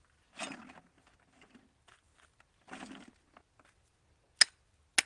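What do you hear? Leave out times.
Water splashing and sloshing as someone wades in a shallow muddy pond.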